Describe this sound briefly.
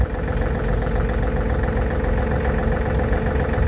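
John Deere compact tractor's diesel engine running at high revs.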